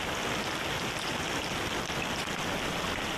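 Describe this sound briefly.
Steady rain pattering in wet woodland.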